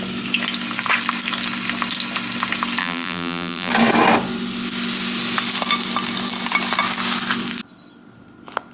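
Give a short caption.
Hot oil crackling and sizzling as food fries in a pan, over a steady low hum.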